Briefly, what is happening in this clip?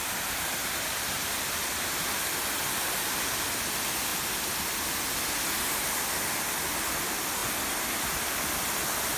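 Steady rushing hiss of fountain water jets splashing into a pool, slowly growing louder.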